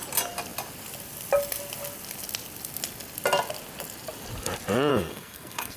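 Light clicks and taps of a metal spatula against a non-stick frying pan and a china plate as fried eggs are lifted out and plated, one tap ringing briefly, over a faint sizzle from the hot pan. A short hum of a voice comes near the end.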